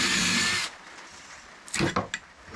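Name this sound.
drill and hammer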